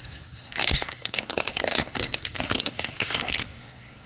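Close crinkling and rustling: a dense run of sharp, irregular crackles lasting about three seconds, starting with one louder knock.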